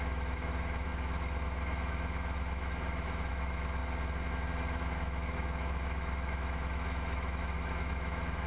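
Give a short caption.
Ultralight trike's engine running steadily in flight, with heavy wind rumble on the airframe-mounted camera's microphone.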